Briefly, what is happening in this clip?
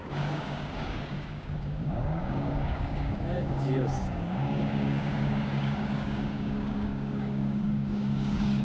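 Jet ski (personal watercraft) engine running.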